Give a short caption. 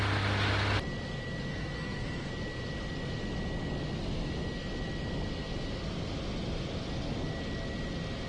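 Kitfox light aircraft's engine and propeller droning steadily on final approach over wind noise.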